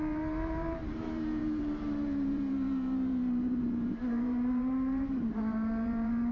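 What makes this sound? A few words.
motorcycle engine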